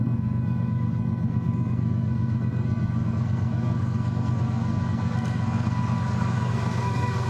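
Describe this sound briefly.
GE ES44C4 diesel locomotive hauling a double-stack container train, approaching and drawing level: a low engine rumble that grows steadily louder.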